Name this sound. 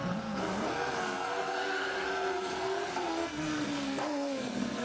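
race car engine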